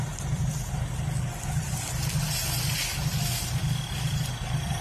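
Loaded sugarcane truck's diesel engine running at low speed with a steady, pulsing low rumble as it crawls along a muddy track.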